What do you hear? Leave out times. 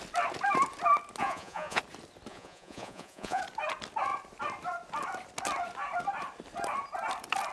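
A pack of beagles baying on a running rabbit's track, many quick overlapping barks in full cry.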